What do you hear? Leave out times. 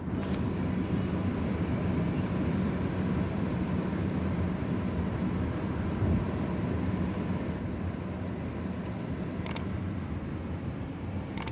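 Steady road and engine rumble heard from inside a moving car's cabin.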